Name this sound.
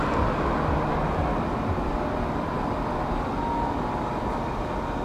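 car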